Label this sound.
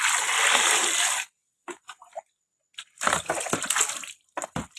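pouring water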